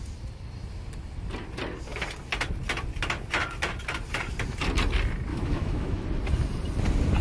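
Bicycle riding along a path: a steady low rumble of wind and tyres, with a run of sharp clicks, about four a second, starting about a second in and stopping a few seconds later.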